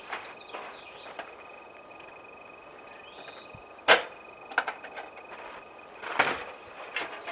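A few short knocks and clatters of camping gear and containers being handled in the back of a Jeep, the loudest about three and a half seconds in, over a quiet background with a faint steady high tone.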